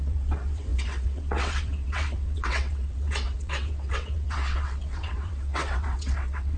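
Close-up chewing and wet lip-smacking of someone eating jerk chicken, with a quick run of smacks through the middle, over a steady low hum.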